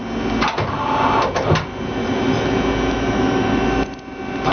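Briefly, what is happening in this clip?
Leadwell LTC-10AP CNC lathe running: a steady mechanical hum with several held tones.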